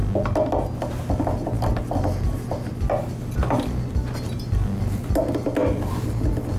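Screwdriver driving the screws of the intake insulator and gasket into a Husqvarna backpack blower's cylinder: scattered light metallic clicks and clinks of the tool and screws, the loudest about five and a half seconds in.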